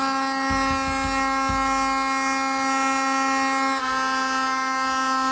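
A horn blown in one long, steady blast, a loud, reedy, single held note. The tone shifts slightly about three and a half seconds in and stops just before the end.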